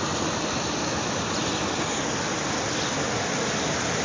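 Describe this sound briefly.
Water pouring steadily over a low weir into a river, a constant even rush of falling and churning water.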